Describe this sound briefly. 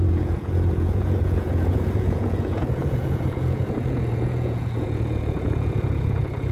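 Small Honda motorcycle running on the road, with a loud low rumble of wind on the microphone that swells and eases throughout.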